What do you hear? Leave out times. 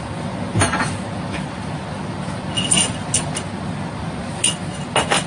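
Scattered kitchen clinks and taps, about eight short, sharp ones, some in quick pairs, as cooking utensils and containers are handled, over a steady low hum.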